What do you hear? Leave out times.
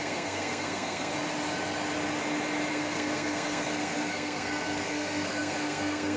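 Industrial plastic film machinery running steadily: a constant mechanical hum with a fainter high whine over an even rushing noise.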